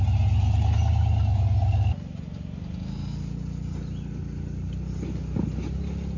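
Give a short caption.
Off-road Jeep engines running at low speed as the rigs crawl over rocks, with a deep steady engine note and a few knocks.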